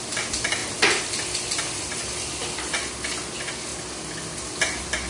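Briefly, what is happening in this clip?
Food sizzling on a tabletop grill pan, with frequent clinks and clatter of metal tongs and utensils against the pan and plates.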